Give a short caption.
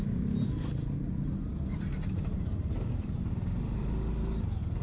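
Yamaha NMAX scooter's single-cylinder engine running as it rolls off at low speed.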